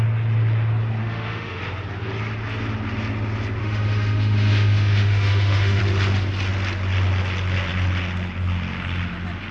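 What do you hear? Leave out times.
Avro Lancaster bomber's four Rolls-Royce Merlin V12 engines and propellers passing in a low flyby.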